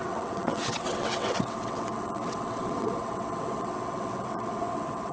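A steady machine hum holding two fixed tones, with a few light taps and clicks of metal parts being handled on a workbench, mostly a half to one and a half seconds in and once near the end.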